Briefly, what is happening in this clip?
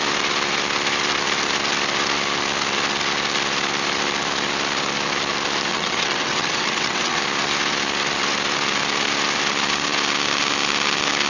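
Stearman biplane's radial engine running steadily in flight, with wind rushing over the wing-mounted microphone.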